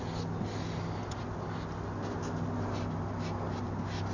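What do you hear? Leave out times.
Plastic squeegee rubbing and scraping in short strokes over a wet vinyl window decal on car glass, pushing water out from under the vinyl. A steady low hum runs underneath.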